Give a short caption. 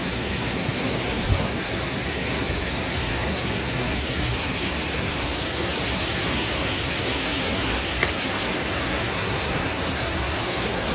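Steady, even rushing noise.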